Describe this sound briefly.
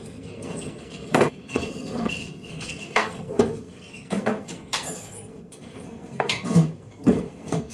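Metal parts and hand tools clinking and knocking irregularly against a sewing machine head as it is assembled by hand on a workbench.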